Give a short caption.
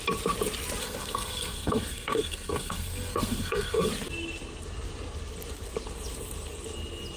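Onions and garlic frying in hot oil in an earthenware handi, a metal spoon knocking and scraping against the clay pot as they are stirred over a steady sizzle.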